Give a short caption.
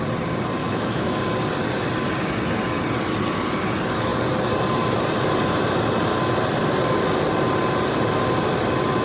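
John Deere 9970 spindle cotton picker running while picking cotton: a steady, heavy machine noise from the engine and picking units.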